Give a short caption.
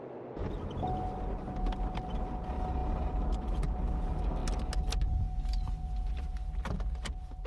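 Car engine running, heard from inside the cabin.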